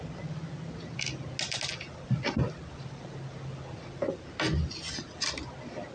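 Pen writing on card paper: faint, short strokes and clicks come and go. A quick run of ticks comes about a second in, and a few more strokes follow near the middle and later on.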